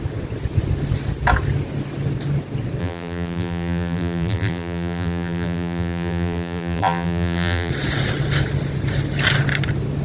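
Walnut shell being picked apart by hand: a few scattered sharp cracks and clicks, with a longer rustle about seven and a half seconds in, over a steady low hum.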